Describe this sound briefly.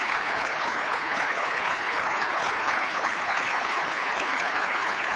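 Audience applauding.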